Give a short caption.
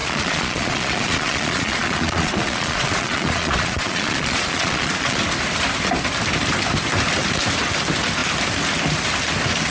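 Hail falling steadily: a dense hiss scattered with many sharp clicks as hailstones strike the lawn, the concrete patio and the fabric shade canopy overhead.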